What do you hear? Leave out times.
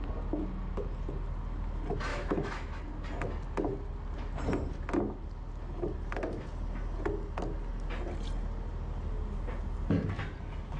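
Diesel semi-truck running steadily with a low, even drone.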